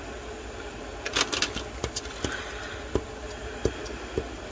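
Alcohol marker's felt tip dabbed repeatedly on a paper towel to blot it, because the pink isn't laying down well: a few small clicks about a second in, then a string of soft separate taps about every half second.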